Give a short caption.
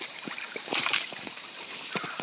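Shallow river water trickling faintly and steadily over and between rocks.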